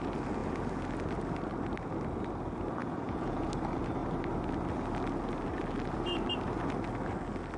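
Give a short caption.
Motorcycle riding on a wet road: steady engine, wind and tyre noise.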